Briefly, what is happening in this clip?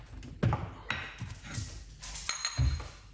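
Several clinks and knocks of kitchenware as a glass teacup and saucer and a stainless saucepan are handled and set down on a ceramic hob, a few of them ringing briefly.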